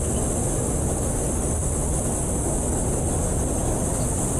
Soundscapes > Nature
Along the bike trail in Gulf State Park, Gulf Shores, Alabama, 6AM. birdsong, crickets, insects.